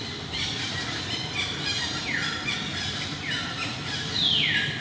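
A bird calling: a few short chirps, then a run of long falling whistles about a second apart, the last one loudest, over a steady outdoor hum.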